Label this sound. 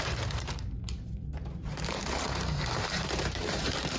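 packing paper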